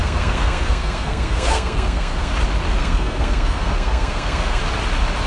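Steady rumble and hiss of a moving vehicle's cabin, heard close on a phone microphone, with brief clicks about one and a half and three and a half seconds in.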